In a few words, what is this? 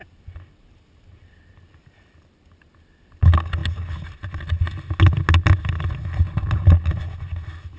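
microphone noise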